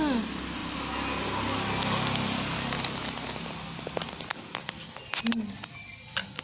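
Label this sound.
person eating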